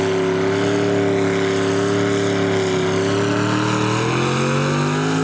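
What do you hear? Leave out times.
Lifted mud truck engines running hard through deep water.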